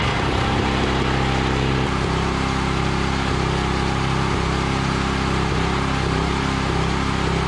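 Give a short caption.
Pressure washer's small air-cooled engine running steadily under load while the wand sprays a hissing jet of water. The washer is still not working quite right.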